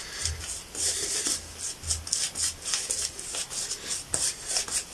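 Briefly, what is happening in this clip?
Vielong 24 mm horsehair shaving brush working Mitchell's Wool Fat lather onto a stubbled face: faint, quick, rhythmic brushing strokes.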